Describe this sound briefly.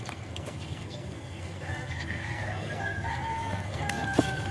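A rooster crowing.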